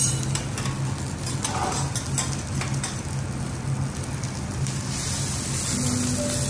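A5 wagyu steak sizzling on a steel teppanyaki griddle, with scattered clicks and scrapes of metal spatulas against the griddle plate. A steady low hum runs underneath.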